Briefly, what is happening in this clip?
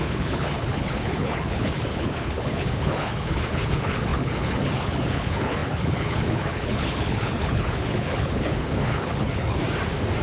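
Reading T-1 4-8-4 steam locomotive No. 2102 and its train under way: a loud, steady rushing roar with no separate exhaust beats standing out.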